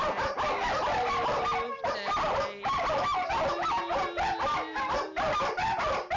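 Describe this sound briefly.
Several dogs barking and howling together in a loud, unbroken chorus: rapid sharp barks all through, mixed with drawn-out howls.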